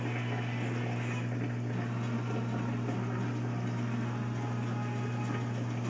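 Reef aquarium's pump running: a steady low hum under constant bubbling, rushing water from the circulation.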